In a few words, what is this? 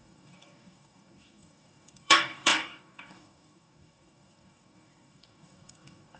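cooking pot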